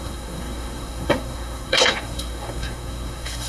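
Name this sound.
skin rubbing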